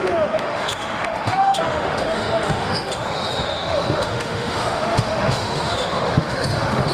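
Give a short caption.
Live basketball game in a large gym: crowd and players' voices chattering, a basketball dribbling on the hardwood floor, and a few short high sneaker squeaks.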